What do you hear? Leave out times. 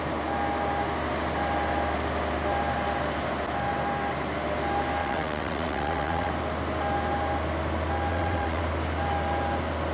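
Boeing 787-8 airliner being pushed back by a towing tractor: steady jet-aircraft and tug engine noise with a low hum.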